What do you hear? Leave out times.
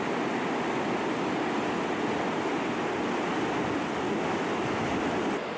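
Rushing whitewater of a mountain river tumbling over rocks, a steady noise of water.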